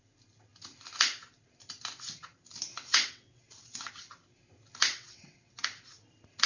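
Kitchen knife cutting a capsicum (bell pepper) into small pieces on a chopping board: about a dozen crisp, irregular cuts, starting about a second in.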